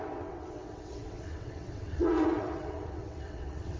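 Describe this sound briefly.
Norfolk Southern diesel freight locomotive sounding its multi-note air horn as it approaches.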